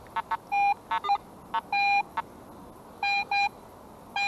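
Metal detector beeping as its coil is swept over a freshly dug hole: a string of short, irregular beeps, mostly on one mid-pitched tone, with a few quicker chirps about a second in, showing that a target still registers in the hole.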